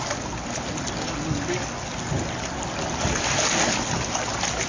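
Steady outdoor water noise of the bay lapping at the pier's rocky edge, with a few small knocks and faint, indistinct sounds over it.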